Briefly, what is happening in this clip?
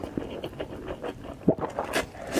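A person eating instant noodles close to the microphone: several long, hissy slurps, with short wet clicks of chewing in between.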